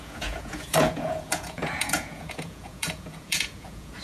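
A handful of short, sharp clicks and light knocks from a plastic ruler and a power-supply cable being moved and laid along a wooden desktop while the cable is measured.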